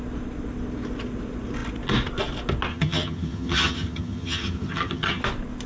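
Handling sounds of a fan shroud being pressed down over a network card in a mini PC's case: one sharp click a little over one and a half seconds in, then several lighter clicks and taps, over a faint steady hum.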